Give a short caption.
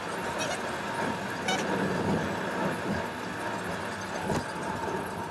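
Road and engine noise of a car driving, heard from inside the cabin, with a few light clicks and knocks.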